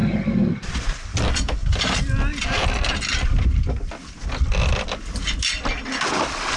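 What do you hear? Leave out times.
Small outboard motor pushing a sailing trimaran along at a steady speed, its hum stitched together from several short clips.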